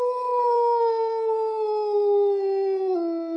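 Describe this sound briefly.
A large black dog howling.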